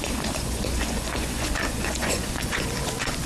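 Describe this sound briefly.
Close-up chewing of McDonald's chicken nuggets: soft, scattered crunches and wet mouth clicks.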